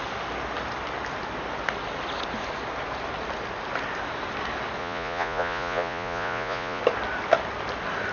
ул. Ригачина, Петрозаводск, Респ. Карелия, Россия - On the bridge over the Lososinka river
On the bridge over the Lososinka river, not far from the place where it flows into lake Onega. You can hear the water gurgling, the ice crunching, the ducks quacking, the conversation of men who pass by.